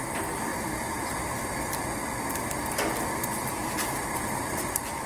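Steady drone of the burnout kiln's burner running, with a few light clicks.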